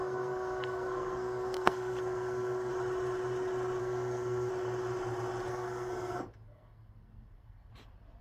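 Litter-Robot 3 self-cleaning litter box running its cleaning cycle: the drive motor hums with a steady whine as the globe rotates, with a single click about two seconds in. The sound cuts off abruptly about six and a half seconds in.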